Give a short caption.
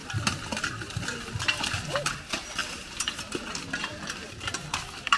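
Irregular clatter of many sharp knocks and clanks as polearms and swords strike one another and plate armour in a close melee, with voices among them.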